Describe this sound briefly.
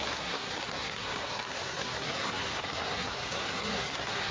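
Steady rain falling on a tent and the wet ground around it: a dense, even patter of drops.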